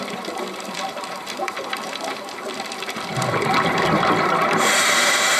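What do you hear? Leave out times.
Scuba diver breathing through a regulator underwater.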